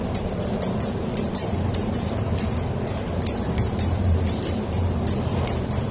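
Metal bangles clinking on a wrist in short, irregular clicks, about two or three a second, as the hand brushes paste over rolled dough. A faint low hum sits underneath.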